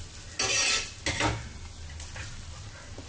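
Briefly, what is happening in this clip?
A metal spatula scraping and knocking on a steel tawa as an omelette is lifted off onto a ceramic plate.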